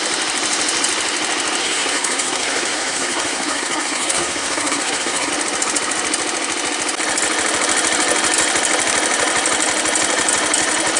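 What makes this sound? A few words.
vehicle engine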